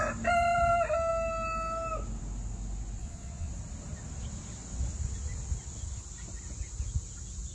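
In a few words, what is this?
rooster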